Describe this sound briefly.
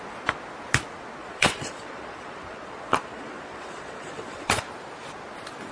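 Hatchet splitting kindling on a wooden chopping round: about eight sharp chops at an uneven pace, some in quick succession.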